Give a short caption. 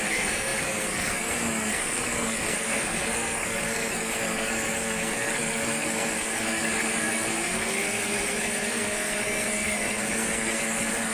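Yamaha RX-King two-stroke single-cylinder engine through a Boban aftermarket exhaust, blipped over and over: each blip rises quickly and falls back. After about half the time it settles to a steady idle.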